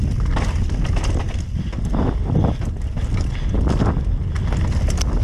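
Mountain bike rattling and clattering over a rocky dirt trail at speed, with wind buffeting the microphone as a steady low rumble.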